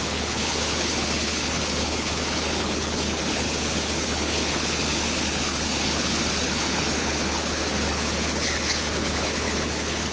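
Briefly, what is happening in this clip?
Grain threshing machine running steadily under load, a constant low hum under an even rushing noise.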